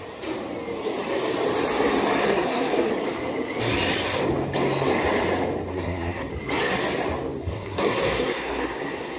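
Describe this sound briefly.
RC drift car being driven around an indoor track: its electric motor whines and rises and falls with the throttle, and its hard drift tires hiss as they slide across the track surface.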